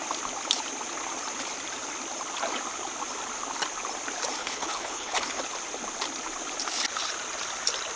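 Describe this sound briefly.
Shallow rocky stream trickling, with a steady high-pitched insect drone over it and a few sharp steps and splashes now and then.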